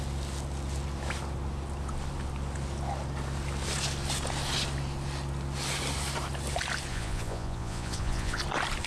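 River water sloshing and splashing as a freshly landed barbel is held in the water to recover, with short, sharper splashes about three and a half to four and a half, six and a half and eight and a half seconds in. A steady low hum runs underneath.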